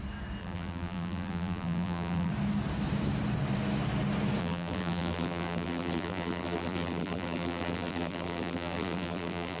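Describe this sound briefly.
R142 subway train running through an underground station on the express track without stopping.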